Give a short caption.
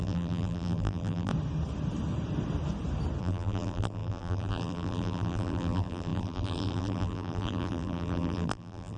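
Sheffield Supertram tram running along the track, heard from inside the car as a steady low rumble.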